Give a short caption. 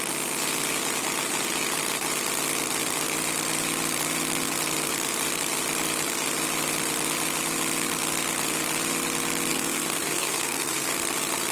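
An engine idling steadily.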